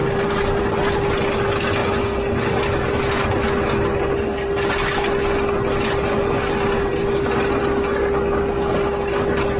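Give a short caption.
Kubota MX5400 utility tractor's diesel engine running steadily with a constant whine over it, while the rear blade scrapes and pushes snow and gravel along the driveway.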